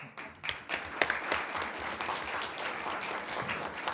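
Audience applauding in a room, a dense run of handclaps that starts suddenly and keeps an even level.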